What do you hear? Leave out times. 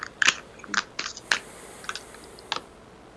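A deck of tarot cards being shuffled by hand.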